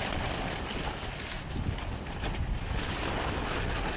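Strong storm wind gusting against the microphone in uneven surges, with the red tent's fabric flapping and rustling in the wind.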